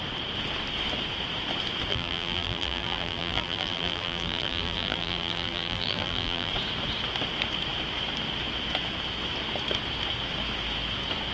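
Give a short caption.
Tropical jungle ambience: a steady high-pitched insect drone over a faint hiss, with scattered sharp ticks.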